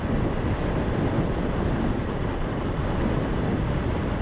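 Steady wind blast over an action camera's microphone on a Honda Hornet 160R motorcycle riding at about 80 km/h, a dense rush of wind and road noise.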